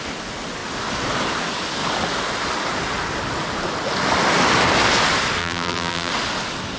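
Small sea waves breaking and washing up a beach shore. One wave surges in about halfway through and is loudest there, then the wash subsides.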